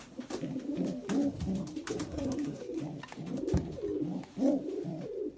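Racing pigeons cooing in the loft: low, warbling coos overlapping throughout, with scattered light clicks.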